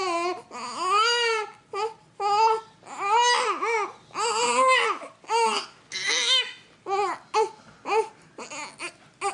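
Three-week-old baby fussing and crying in a string of short, high-pitched cries, each rising and falling in pitch, about a dozen in a row.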